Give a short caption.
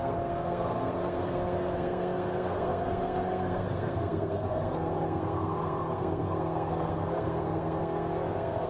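Onboard sound of an SRF3 spec racer's four-cylinder engine under hard acceleration, its pitch climbing and dropping back at each upshift.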